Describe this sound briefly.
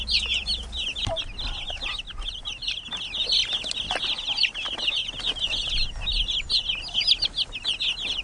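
A crowd of meat-bird chicks, a few days old, peeping nonstop: many short, high chirps overlapping.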